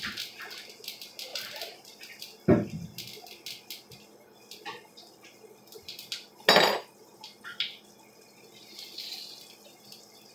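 Kitchen handling noise: irregular clinks and knocks of dishes and utensils over a faint hiss, with two louder knocks about two and a half and six and a half seconds in.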